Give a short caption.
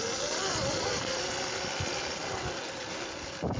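Electric dirt bike riding: a steady motor whine that wavers slightly with the throttle, over a low rumble.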